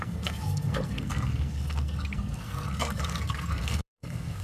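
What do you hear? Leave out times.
Water pouring in a steady stream from a plastic hose pipe into a metal cooking pot.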